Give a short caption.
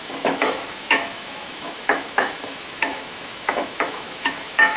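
Spatula tapping and scraping against a frying pan while stirring food in it.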